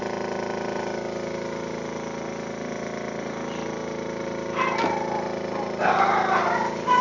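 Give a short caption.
Small airbrush compressor running with a steady hum.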